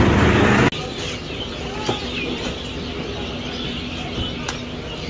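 Loud, dense street noise that cuts off abruptly about half a second in. Then quieter road-traffic background with a faint steady hum and a few short faint chirps.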